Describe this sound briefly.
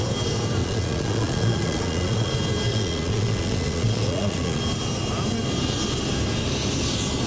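Aircraft engine running steadily: a constant drone with a high, unchanging whine.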